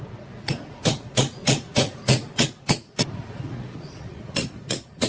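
Hammer blows on a steel rod held against a ceiling fan's motor bearing, driving the worn bearing out of its seat. There is a quick run of about nine sharp metallic strikes, roughly three a second, then a pause, then another run of four strikes starting about four and a half seconds in.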